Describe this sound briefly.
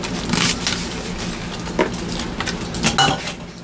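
A few sharp clinks and knocks.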